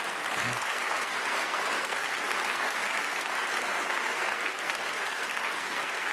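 Studio audience applauding steadily, a dense clapping of many hands that holds at one level throughout.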